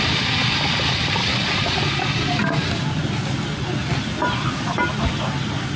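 Pieces of pork frying in hot oil in a pot, with a steady sizzle that fades about two and a half seconds in. A sharp double knock comes just before the fade, and two single knocks follow near the end.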